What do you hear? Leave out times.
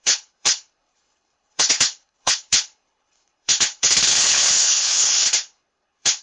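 High-voltage arc from a ZVS-driven flyback transformer with a capacitor attached, crackling in loud, irregular bursts.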